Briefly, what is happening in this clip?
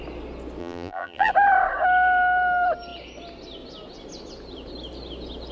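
Farmyard ambience.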